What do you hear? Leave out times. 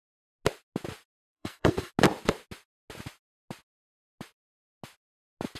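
Bible pages being leafed through right at a handheld microphone, picked up as a string of short knocks and rustles with silence between them.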